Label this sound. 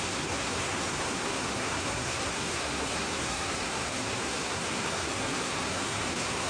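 rain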